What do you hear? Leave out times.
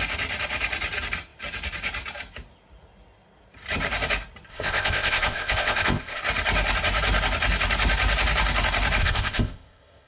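Fresh ginger being grated on a metal hand grater.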